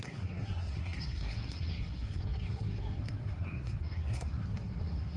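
Steady low wind rumble on the microphone, with scattered crunchy clicks of raw vegetables being chewed and small birds chirping in the background.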